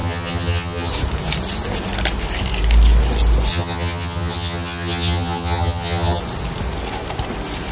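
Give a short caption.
Hands rubbing seasoning into whole red bream in a stainless steel bowl.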